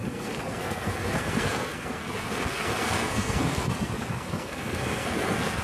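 Water rushing and splashing along the hull of a sailboat under sail, with wind buffeting the microphone. The water's hiss swells and eases.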